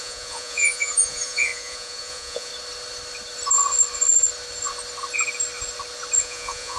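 Sandpaper rubbing along a steel lathe pen mandrel, making short scattered squeaks, most of them about three and a half seconds in, over a steady faint hum.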